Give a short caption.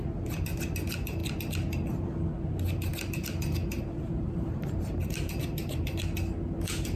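Scissors snipping in repeated runs of quick snips, with short pauses between the runs, over a steady low hum.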